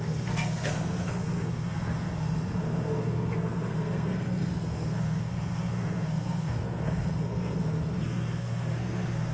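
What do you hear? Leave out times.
Fishing boat's machinery running with a steady low drone, with scattered knocks and clatter from work on the steel deck.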